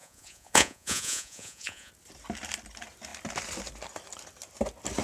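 Plastic DVD cases being handled: a few sharp clicks and knocks among irregular crinkling and rustling.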